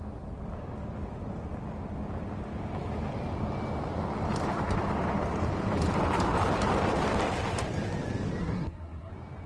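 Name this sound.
pickup truck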